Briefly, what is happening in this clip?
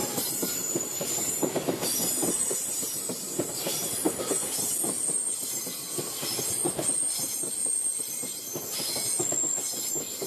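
Loaded Koki container wagons of a freight train rolling past: a steady rumble of wheels on rail, rhythmic clacking over rail joints, and a high-pitched wheel squeal that comes and goes.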